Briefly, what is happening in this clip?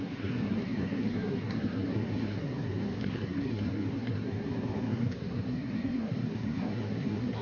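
Heavy truck engine idling steadily, with voices in the background.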